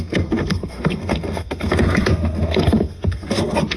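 A grey plastic trim cover being worked loose and lifted off a floor anchor in a car's interior: a string of irregular clicks, knocks and scrapes of hard plastic.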